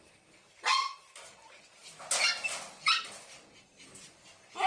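Miniature schnauzer puppies at play, giving four short, high-pitched yips and barks spread through a few seconds.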